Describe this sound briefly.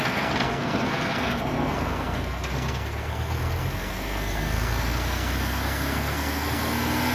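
Vermeer BC1000XL wood chipper's engine running.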